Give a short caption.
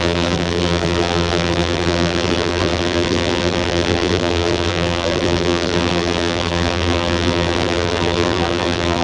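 Nylon zipper coil sewing machines running, a steady, even mechanical din with a low hum under it.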